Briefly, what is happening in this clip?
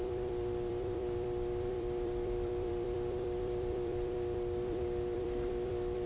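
Steady background hum made of a few fixed tones.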